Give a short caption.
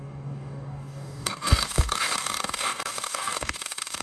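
Electric arc welding on a steel axle bracket: after a steady low hum.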